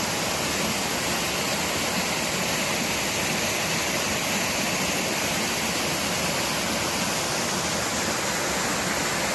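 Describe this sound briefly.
Shallow stream flowing and splashing over rocks and small cascades: a steady, even rush of water.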